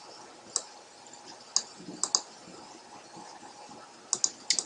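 Computer mouse clicking: about ten short, quiet clicks, several in quick pairs, with near silence between them.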